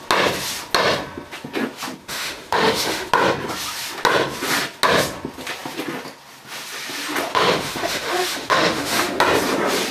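Hammer striking at irregular intervals, about once a second, fastening tar paper to a wooden wall, with the paper rustling and rubbing between blows.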